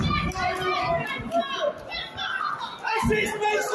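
Several voices from the crowd and corners shouting and calling out over one another at ringside, some of them children's voices, with a few dull knocks underneath.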